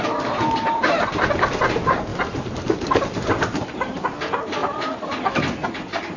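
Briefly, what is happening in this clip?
Chickens clucking, with many short sharp clicks or taps throughout.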